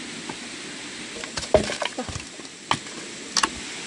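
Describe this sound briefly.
Irregular wooden knocks and taps as wood is handled.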